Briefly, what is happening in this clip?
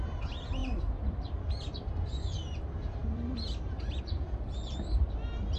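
Small birds chirping and twittering in many short, quick calls, over a steady low rumble.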